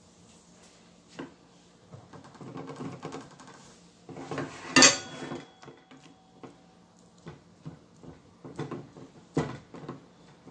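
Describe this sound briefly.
Silicone spatula stirring and scraping rice in a copper-coloured Gotham Steel non-stick frying pan, with irregular knocks against the pan.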